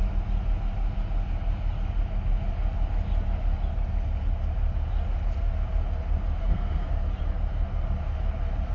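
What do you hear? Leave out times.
Deep, steady rumble of the 260 m container ship OOCL Savannah under way as she passes close by, with wind buffeting the microphone.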